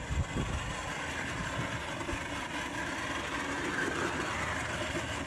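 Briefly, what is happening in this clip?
Redcat Gen 8 radio-controlled crawler truck driving across wet grass, its electric motor and drivetrain running steadily.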